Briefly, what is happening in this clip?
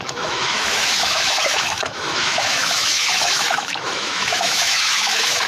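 Crumbled stone grit and small chunks pouring from hands into a basin of water: a continuous gritty, crackling splash-trickle, broken by a few brief pauses.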